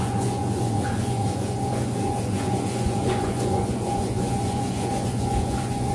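A whiteboard being wiped clean with an eraser: a few soft, brief rubbing strokes over a steady faint electrical hum with a thin whine.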